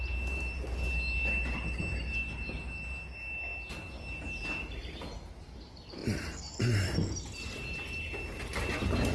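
Racing pigeons flapping their wings around a loft, with a few sharper knocks in the second half. A faint steady high whine runs underneath.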